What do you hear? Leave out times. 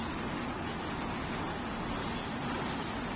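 A passenger train running at speed through a tunnel: loud, steady rumble of wheels on rails and rushing air, heard from inside the train.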